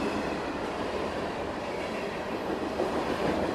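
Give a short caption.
Covered grain hopper cars of a long CN freight train rolling past close by.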